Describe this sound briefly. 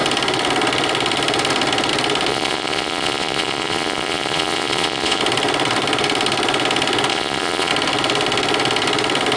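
Film projector running: a steady mechanical whirr with a fast, even clatter and no change in pitch or loudness.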